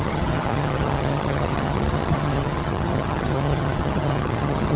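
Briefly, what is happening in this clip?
Water rushing steadily over a beaver dam.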